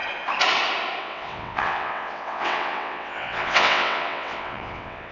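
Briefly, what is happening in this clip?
Racquetball doubles rally.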